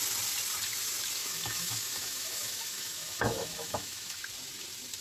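Warm milk poured into a hot flour-and-butter roux in a non-stick frying pan, sizzling with a steady hiss that slowly dies down as the pan fills. A sharp knock comes about three seconds in, then a smaller one and a few light clicks.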